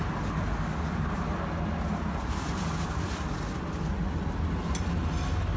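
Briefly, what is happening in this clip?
Steady rumble of street traffic with a few scattered clinks and knocks from the food stall.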